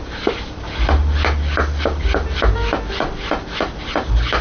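Flat paintbrush stroking gouache across textured heavy watercolour paper in a quick series of short strokes, about three a second, while blending a gradient.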